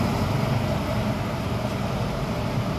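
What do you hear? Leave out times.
Go-karts driving around the track, a steady motor drone with a constant whine held over it.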